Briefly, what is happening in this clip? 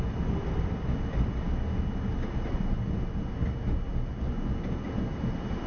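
New York City subway train standing at an elevated station.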